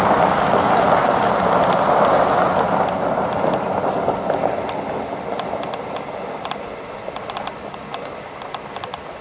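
American Quarter Horse gelding walking on soft dirt: light hoof steps and small clicks of tack. A steady rushing noise is loudest at the start and fades away over the first half.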